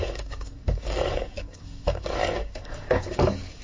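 Adhesive tape runner rolled along the back of a piece of paper in three short strokes about a second apart, then a few sharp clicks near the end as the paper and dispenser are handled.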